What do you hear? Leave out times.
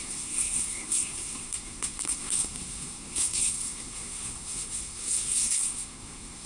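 Plastic phone cases and paper packaging handled by hand: faint rustling now and then.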